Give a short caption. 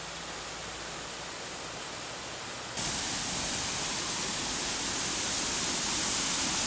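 Waterfall rushing.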